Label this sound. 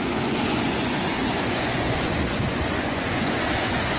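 ocean surf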